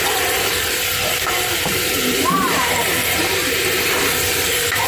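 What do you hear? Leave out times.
Marinated chicken pieces being handled in a bowl of wet marinade: faint wet stirring sounds over a steady hiss, with a few light knocks.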